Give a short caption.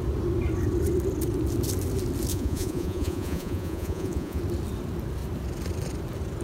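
Brown tabby cat purring steadily up close.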